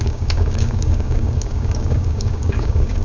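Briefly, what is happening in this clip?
Wood logs burning in a fireplace: a steady low rumble of flame with frequent small crackles and pops, and a few sharper snaps scattered through.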